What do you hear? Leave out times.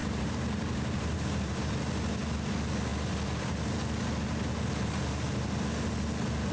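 Heavy diesel engine running steadily at idle, a loud constant low drone with no revving.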